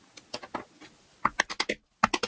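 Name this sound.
hand tool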